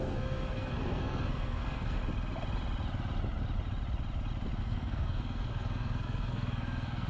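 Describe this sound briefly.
Small single-cylinder Honda motorcycle engine running steadily while riding.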